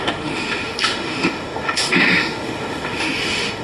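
Close-miked chewing of a mouthful of thick, bready square-pie pizza crust, soft and wet, with a few sharp mouth clicks around the middle.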